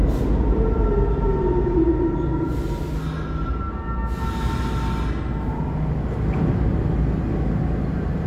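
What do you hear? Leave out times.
R46 subway train pulling into the station and braking to a stop: a loud rumble of steel wheels on rail that slowly fades.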